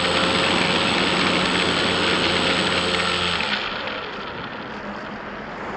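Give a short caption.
Electric motor and propeller of a Bixler-style foam RC plane, heard from its onboard camera.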